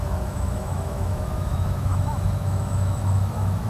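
Steady low rumble of wind on the microphone outdoors, with a faint, even whine from the small electric motor of a foam RC biplane flying overhead.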